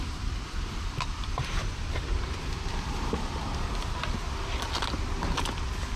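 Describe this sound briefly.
Irregular clicks, clinks and rattles of small hard objects being handled, like keys jangling, over a steady low rumble.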